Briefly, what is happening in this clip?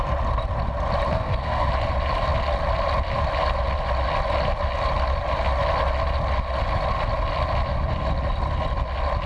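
Steady rush of wind and tyre noise from a recumbent trike rolling fast on asphalt, heard on a camera riding on the trike, with a constant hum underneath.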